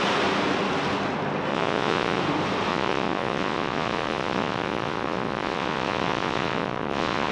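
Crinkly plastic cellophane sheets rustling continuously as they are crumpled and shifted on an overhead projector, with a brief lull about six and a half seconds in.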